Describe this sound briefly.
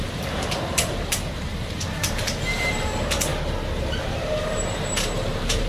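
Engines of the MV Dumai Line 8 fast passenger ferry running at idle while moored, a steady low rumble with scattered clicks over it.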